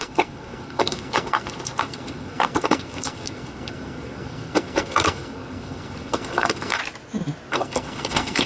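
AA batteries being loaded into a plastic battery holder: irregular sharp clicks and clacks as the cells are pressed in against the metal spring contacts and the plastic case is handled.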